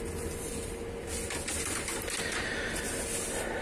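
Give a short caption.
Paper and cardstock being handled and set down on a cutting mat.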